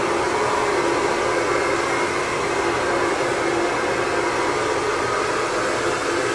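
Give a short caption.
Electric hair clippers fitted with a guard, running with a steady hum as they cut through long hair.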